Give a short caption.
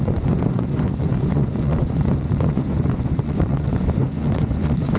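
Motorcycle riding at speed: heavy wind buffeting on the microphone over the steady drone of the engine.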